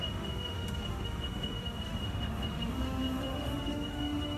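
Inclined moving walkway (travelator) running: a steady high-pitched whine over a low mechanical rumble, with a lower hum joining about halfway through.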